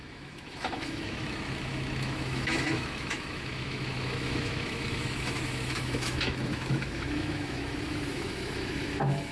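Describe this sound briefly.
Cat 430F2 backhoe loader's diesel engine running steadily while the backhoe arm and bucket are worked, its note shifting slightly as the hydraulics take load.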